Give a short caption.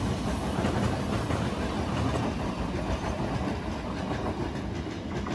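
A train running along the rails through the station.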